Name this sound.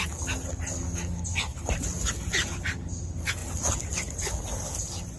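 dog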